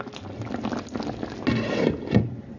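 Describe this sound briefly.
Chicken and potato curry bubbling and popping in a pan on a low flame.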